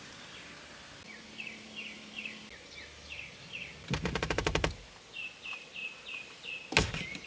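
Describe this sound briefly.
Birds chirping in short, repeated falling notes.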